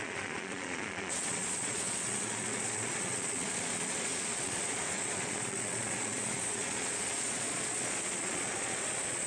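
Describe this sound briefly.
Gravity-feed paint spray gun hissing steadily as compressed air atomises the paint. The hiss drops out briefly several times, over a steady low hum.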